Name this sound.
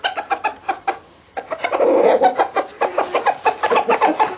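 chicken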